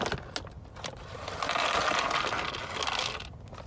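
Plastic snack bag of cheese crackers crinkling and rustling as it is handled. There are a few sharp crackles at the start, and the loudest crinkling comes from about one and a half to three seconds in.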